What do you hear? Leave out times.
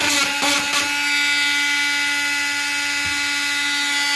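Handheld rotary tool whining as it grinds and bores into deer antler, its pitch dipping and recovering as the bit bites.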